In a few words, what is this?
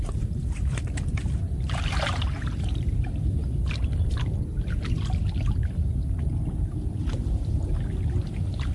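water splashing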